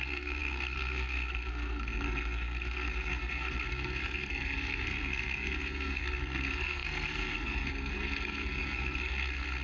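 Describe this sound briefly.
Half-scale dirt late model go-kart's small engine running steadily, heard close from the car's roof.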